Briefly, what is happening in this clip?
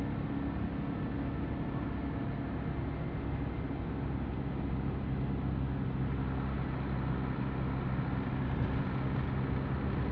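Scania K124EB coach's rear-mounted straight-six diesel running under way, with road noise, heard from inside the passenger cabin.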